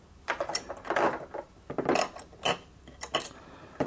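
Metal parts of an opened hard drive clicking, clinking and scraping as they are handled and pried at by hand, in an irregular run of sharp clicks that starts about half a second in.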